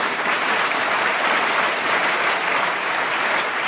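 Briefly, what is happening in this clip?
Audience applauding: a steady round of clapping from a large crowd.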